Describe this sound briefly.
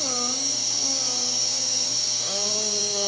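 Steady electrical mains hum with a high whine over it throughout.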